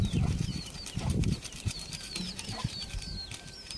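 Small birds chirping repeatedly in short high falling notes, over soft rustling and a few dull thumps as chilli powder is shaken from a paper packet onto fish in a pot.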